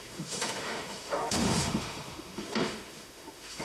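A door being shut with a bang about one and a half seconds in, followed by a lighter knock about a second later.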